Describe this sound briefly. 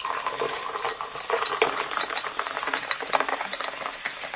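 Cola poured from a large plastic bottle into glasses, one with ice, splashing and fizzing. There are two pours.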